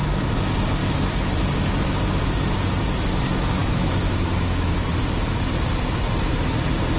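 Cessna 172's piston engine and propeller droning steadily in the cabin on final approach, a low hum with a hiss of airflow over it.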